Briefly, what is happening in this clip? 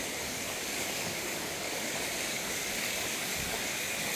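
Steady, even rushing of a river and waterfall.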